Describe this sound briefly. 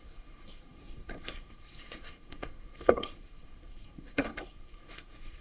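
Water gushing from a hose onto a raw beef bone as it is rinsed by hand, splashing into a metal basin.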